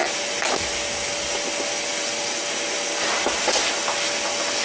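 Steady hiss of background noise, with a few short sharp clicks, the loudest about half a second in.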